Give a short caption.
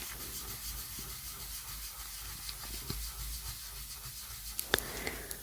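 Soft pastel stick rubbing and scratching across paper.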